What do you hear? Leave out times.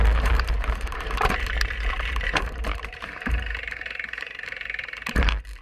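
Cyclocross bike ridden over bumpy grass and dirt: steady wind rumble on the mounted camera's microphone, with tyres and a rattling frame and drivetrain over rough ground.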